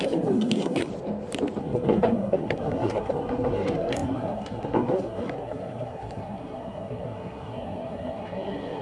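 Running noise inside an E5 series Shinkansen car: a steady rumble of wheels on rail. Sharp clicks and knocks come often over the first five seconds, then the sound settles into a quieter, smoother hum.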